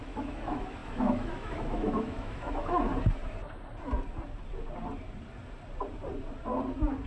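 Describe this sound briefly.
Voices calling out and whooping, echoing inside an enclosed plastic tube water slide, in many short wordless bursts, with a few brief low thumps of bodies knocking against the tube.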